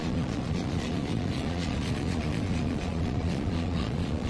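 Sugar sprinkled from a plastic container onto berries in a pie crust: faint, soft rustling as the grains shake out and land.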